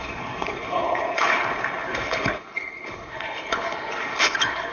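Badminton doubles rally: sharp racket strikes on the shuttlecock, the loudest a hard hit about a second in, with shoe squeaks on the court floor and short shouts from the players.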